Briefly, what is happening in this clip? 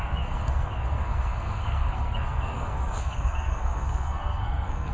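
Wind rumbling over the microphone, with small birds chirping repeatedly in the background.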